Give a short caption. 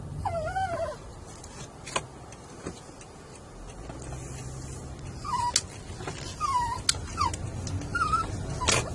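Small dog whining over and over in short, high, wavering whines inside a moving car, with the steady low rumble of road noise underneath.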